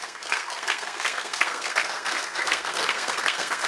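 Audience applauding with many hands clapping, swelling within the first second and then holding steady.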